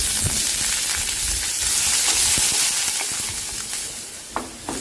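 Chopped onion sizzling in hot oil in a kadai, stirred with a wooden spatula, with a few light knocks. The sizzle eases off a little in the second half.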